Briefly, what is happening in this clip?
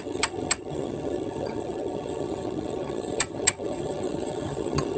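Hand hammer striking a hot chisel to split the red-hot wrapped axe body held in a vise.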